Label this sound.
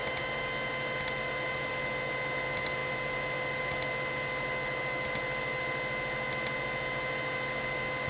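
computer mouse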